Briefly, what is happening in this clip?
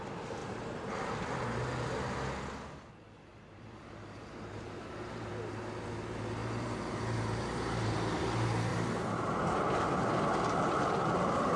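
Street traffic: an articulated diesel bus drives past with a low engine hum.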